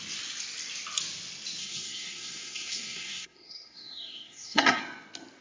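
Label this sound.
shredding meat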